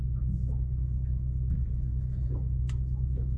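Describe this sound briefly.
Boat engine running steadily with a deep, even hum. Frequent light knocks and scrapes are scattered over it.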